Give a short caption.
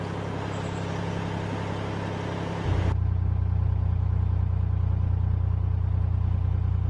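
Narrowboat's diesel engine running steadily at low cruising revs, with an even beat.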